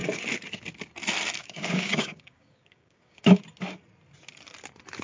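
A hand rummaging through a box of toiletries for soap, plastic bottles, tins and wrapped packets rattling and rustling for about two seconds. After a short pause comes one sharp knock.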